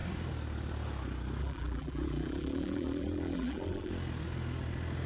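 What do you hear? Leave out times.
KTM 250 XC-F four-stroke single-cylinder dirt bike engine ridden hard off-road. Its note climbs and drops again and again as the throttle opens and the gears change.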